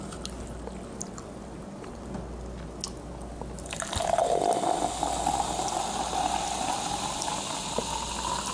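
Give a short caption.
Carbonated grape soda poured from a can into a glass mug, fizzing, its tone rising steadily as the mug fills until the pour stops abruptly.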